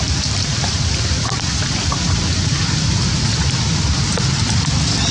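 Steady outdoor background noise: a low rumble under a faint hiss, with scattered sharp little clicks and ticks, one clearer about one and a half seconds in and others near the end.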